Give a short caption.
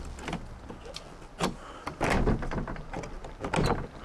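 Old weathered wooden shed door being pulled open.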